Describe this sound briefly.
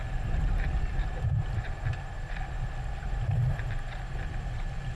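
Muffled underwater noise picked up by a camera in its housing: a steady low rumble with faint steady tones above it and a few dull knocks.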